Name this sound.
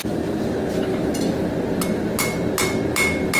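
hammer on anvil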